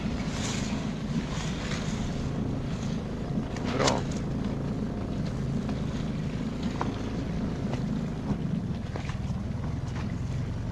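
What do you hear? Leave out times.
A boat's motor running low and steady at slow speed, with wind on the microphone and occasional light clicks and knocks.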